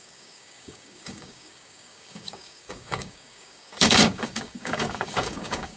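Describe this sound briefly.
Scattered small clicks.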